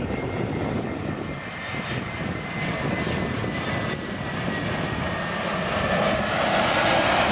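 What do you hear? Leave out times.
Airbus A320-214's CFM56-5B turbofan engines on final approach: a steady jet rumble with a thin whine on top, growing louder as the airliner nears.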